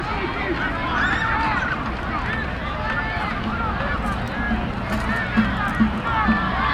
neoscenes: high school football game
AZ, USA